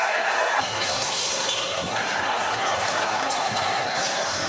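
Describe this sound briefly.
Live basketball game sound in a gym: a ball bouncing on the floor amid players' and spectators' voices, echoing in the hall.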